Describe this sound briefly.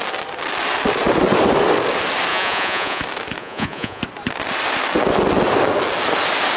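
Fireworks display.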